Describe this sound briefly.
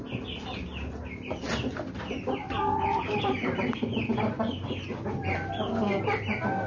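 A flock of brown hens clucking in a pen: a steady chatter of short clucks.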